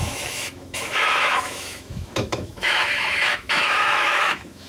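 Electrostatic powder coating gun spraying compressed air and powder in three short hissing bursts, each under a second long, with pauses between.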